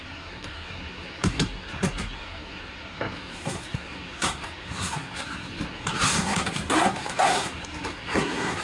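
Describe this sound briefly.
Cardboard box being cut open and unpacked: a knife slitting the packing tape.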